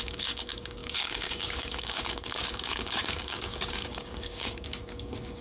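Plastic-foil trading-card pack wrapper torn open and crinkled by hand: a dense run of crackling and ripping for about five seconds that thins out near the end.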